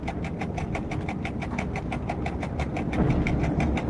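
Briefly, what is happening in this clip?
Diesel railcar's engine heard from the driver's cab, running steadily with a rapid, even beat.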